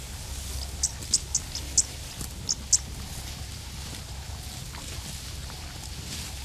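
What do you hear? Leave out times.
Red-billed oxpeckers calling: scattered short, high chirps.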